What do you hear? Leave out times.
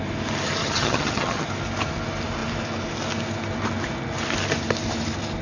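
A steady mechanical hum under an even hiss.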